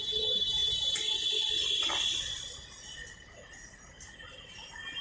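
Pressurised glass soda bottle hissing as it is opened: a high, steady hiss for about two and a half seconds, with a couple of sharp glass clicks. Near the end comes a shorter fizz as the soda is poured into a glass.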